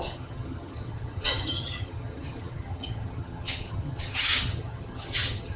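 Metal spoon stirring and clinking against a stainless steel pot of curry: one sharp clink about a second in, then a few short scraping sounds in the second half.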